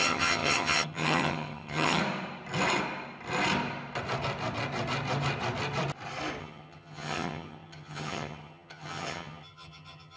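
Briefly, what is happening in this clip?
Steel hand file rasping back and forth across the rusted steel of an antique kukri blade held in a vise.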